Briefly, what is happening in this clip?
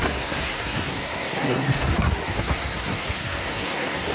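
Hurricane wind and driving rain, with gusts buffeting the microphone in a continuous low, rumbling roar.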